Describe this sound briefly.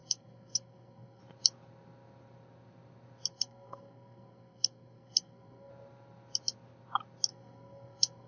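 Computer mouse clicking: a dozen or more short, sharp clicks, some in quick pairs, coming at irregular intervals. A faint steady electrical hum runs underneath.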